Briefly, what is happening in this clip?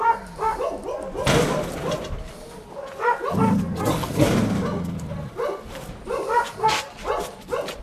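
A tied-up dog barking and whining in bursts at someone reaching toward it with a long pole to unhook its lead, with loud barks scattered through.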